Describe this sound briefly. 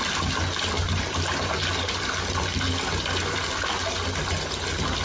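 Water running steadily from a bath mixer tap and pouring into a partly filled bathtub.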